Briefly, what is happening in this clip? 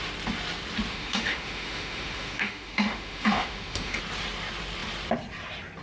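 Wooden spatula stirring and tossing saucy eggplant and shishito peppers in a nonstick wok over a steady sizzle, with several sharp knocks and scrapes of the spatula against the pan.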